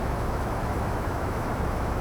Wyspa Sobieszewska, Gdańsk, Poland - Las ambience
Las / Forest ambience.